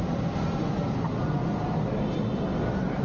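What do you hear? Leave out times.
Pushchair wheels rolling over paving tiles: a steady low rumble carried through the frame into the stroller-mounted camera.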